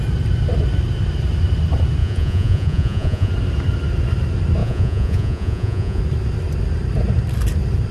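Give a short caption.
Steady low outdoor rumble, even in level throughout, with faint thin high tones held above it and a few light ticks.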